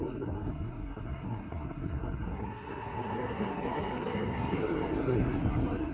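Bobcat 5610 Toolcat's Kubota diesel engine running steadily as the utility vehicle drives and turns, with a faint whine coming and going.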